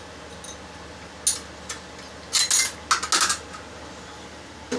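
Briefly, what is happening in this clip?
Small ceramic tiles clinking and tapping against one another and the countertop as a mosaic tile sheet is handled and pressed into place: a few short sharp clinks.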